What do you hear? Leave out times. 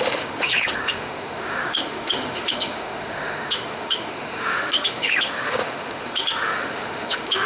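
A flock of budgerigars chirping.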